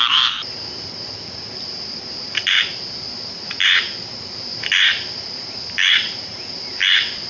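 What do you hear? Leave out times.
Treefrog calling.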